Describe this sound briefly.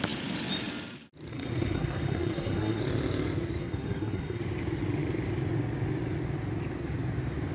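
Steady road traffic: cars, minibuses and motorcycles passing, their engines and tyres making a continuous mixed noise, with a few brief higher sounds among it.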